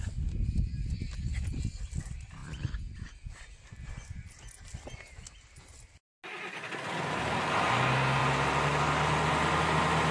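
Wind buffeting the microphone, with rustles and small knocks. After a sudden break, a steady engine hum starts, swells about a second later and then holds at an even pitch, like an engine idling.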